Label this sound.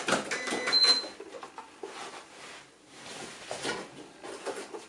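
sewing machine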